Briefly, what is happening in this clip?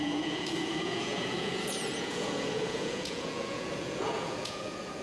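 Metro train accelerating on the station track, its electric traction motors whining steadily higher in pitch.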